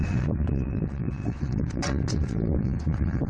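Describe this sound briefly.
Handling noise as a replacement condenser fan motor is worked onto its wire fan guard and its leads fed through the grille: irregular rustles, scrapes and light metal clicks and knocks.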